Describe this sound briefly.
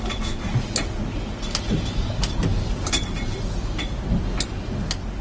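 A boat engine running steadily, a low rumble with a faint hum.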